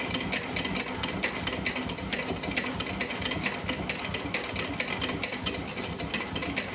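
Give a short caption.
A hand-operated bat-rolling machine pressing the barrel of a composite baseball bat between its rollers as the bat is worked back and forth, giving a steady run of quick small clicks and ticks.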